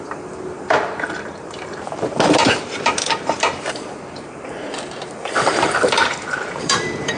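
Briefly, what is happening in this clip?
A ratchet wrench clicking in short spurts, with sharp clinks of tools on metal, as the hydraulic line fittings on a power steering pump are undone.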